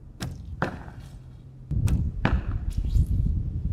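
Wooden recurve bow shot: a sharp snap of the released bowstring about half a second in, and the knock of the arrow striking the target a moment later. Two more sharp knocks follow just after two seconds in, over a low background rumble.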